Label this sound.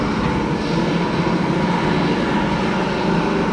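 machine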